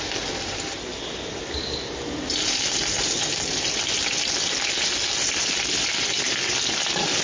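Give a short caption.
Chopped ginger sizzling in hot coconut oil in an aluminium kadai.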